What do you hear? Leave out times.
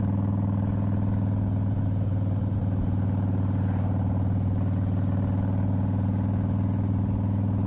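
Harley-Davidson Road King V-twin engine running steadily under way.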